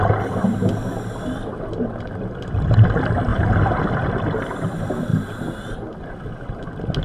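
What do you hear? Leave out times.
Scuba regulator breathing underwater.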